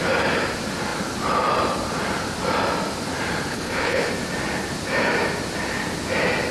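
A man breathing hard in rhythm with sit-ups: six short, forceful breaths, about one a second.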